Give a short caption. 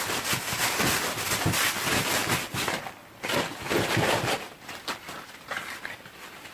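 Plastic bags and packaging rustling and crinkling in irregular bursts as things are packed into a suitcase.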